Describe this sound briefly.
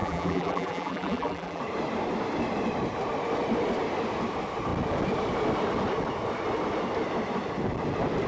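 Indian Railways passenger coaches passing close at speed.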